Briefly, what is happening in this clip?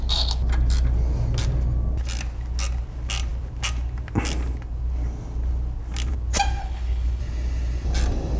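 Scattered metal clicks and clinks of a valve spring compressor tool being positioned and adjusted on the exposed valvetrain of a BMW N62 V8 cylinder head.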